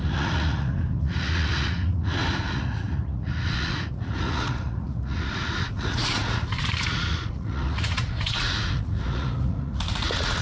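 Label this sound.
airsoft gun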